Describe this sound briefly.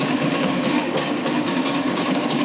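Tahitian drum ensemble playing a fast, unbroken rhythm of rapid clattering strokes, typical of to'ere slit-log drums driving an 'ote'a dance.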